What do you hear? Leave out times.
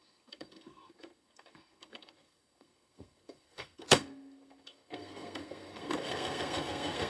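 Electric Toyota sewing machine stitching through a thick seam of four layers of jersey.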